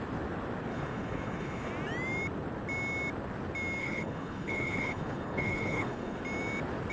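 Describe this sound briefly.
Steady wind rushing over the microphone in paraglider flight.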